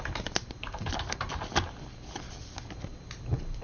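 Light, irregular clicks and taps of a stack of trading cards being handled and flipped through by hand.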